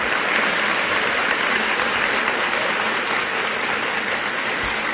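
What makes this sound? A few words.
audience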